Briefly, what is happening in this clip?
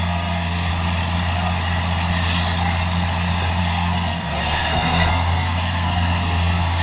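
John Deere 6620 tractor's six-cylinder diesel running under load as it pulls a Claas Rollant 255 round baler along a windrow, the engine hum and the baler's steady whine growing louder as the machine approaches.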